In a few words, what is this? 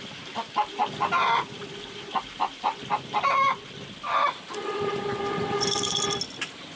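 chicken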